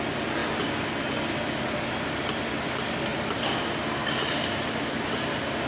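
Steady loud mechanical rumble with a few light metallic clicks and clinks from hands working at a truck diesel engine's alternator.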